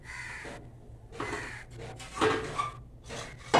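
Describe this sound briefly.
Crows cawing.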